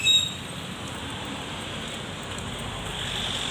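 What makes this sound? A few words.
traffic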